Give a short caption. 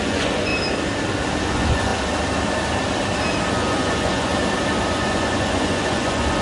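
Steady mechanical hum and whir of a CNC laser cutting machine running, with a few brief faint high tones.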